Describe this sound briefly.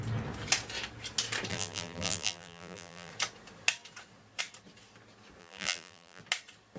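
Push-button switch bank of a Hacker Super Sovereign RP75 transistor radio being pressed in and out repeatedly, a run of sharp irregular clicks, working freshly sprayed DeoxIT D5 contact cleaner into the switch contacts.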